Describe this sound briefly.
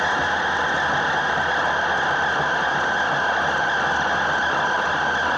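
Lathe tool squealing as it cuts 17-4 PH stainless steel on a large part in a manual Mazak lathe.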